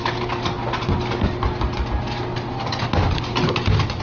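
A small terrier's claws clicking and scrabbling on a hardwood floor as it runs after a bouncing ball, with several dull thumps of the ball hitting the floor, over a steady low hum.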